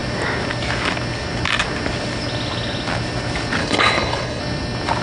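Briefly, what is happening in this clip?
A few light clicks and knocks over a faint steady low hum.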